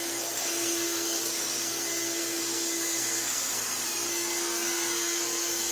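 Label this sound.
vacuum cleaner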